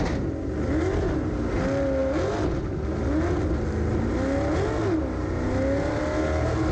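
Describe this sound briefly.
Racing jet boat's engine running hard, heard from on board, its pitch rising and falling again and again with the throttle over a rush of wind and water.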